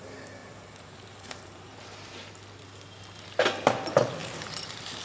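Oil sizzling faintly in a clay pot with fresh fenugreek leaves just added. A little past halfway, a spatula starts stirring, giving a few sharp knocks and scrapes against the pot.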